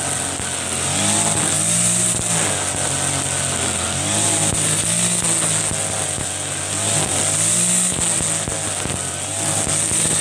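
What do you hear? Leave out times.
Backpack brush cutter with an Ogawa GX35 four-stroke engine running under load, its revs rising and falling over and over as the throttle is worked, while the spinning nylon line cuts grass.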